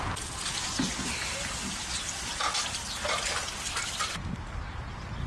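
Tap water running into a plastic watering can at an outdoor sink, a steady splashing hiss that cuts off suddenly about four seconds in as the tap is shut. A single sharp knock about a second in.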